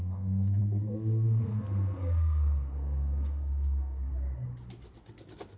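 A domestic pigeon cooing loudly in a deep, repeated, wavering coo, close by. Near the end the cooing stops and there are a few quick wing flaps with splashing from the water tray.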